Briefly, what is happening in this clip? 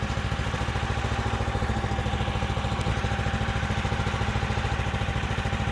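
Harbor Freight band sawmill's Predator gasoline engine idling steadily, its pitch and loudness unchanging, with the saw head not in a cut.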